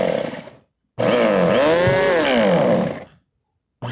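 Bissell Power Force Compact upright vacuum cleaner's motor and brush roll running in three short bursts with sudden starts and stops; in the middle, longest burst the pitch rises and then falls. This is a test run of a newly fitted drive belt turning the brush roll.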